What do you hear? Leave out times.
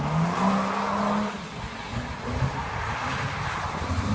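BMW E36 M3's straight-six engine revving up and falling back again and again while the car drifts, with tyres squealing on and off on damp tarmac.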